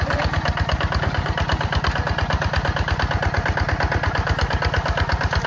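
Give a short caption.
Tractor's diesel engine running steadily with a fast, even chugging.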